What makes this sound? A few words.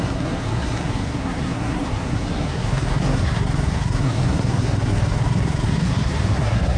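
traffic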